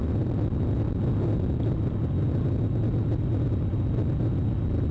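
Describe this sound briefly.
Loud, steady noise of rain falling on an outdoor webcam's microphone and housing, heaviest in the low range.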